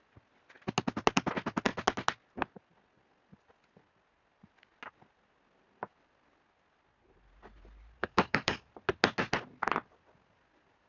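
Two bursts of rapid, light hammer taps, about nine a second, driving a ball bearing and a shaft into a wooden bearing block, with a few single knocks between the bursts.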